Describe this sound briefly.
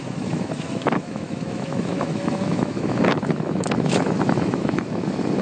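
Wind buffeting the microphone on a fast-moving electric bike.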